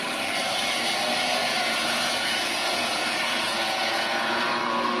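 A pack of MotoGP racing motorcycles' 1000 cc four-stroke engines running at high revs, many engine notes overlapping as the bikes pass through a corner at racing speed.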